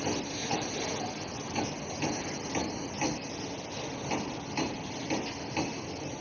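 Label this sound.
freight train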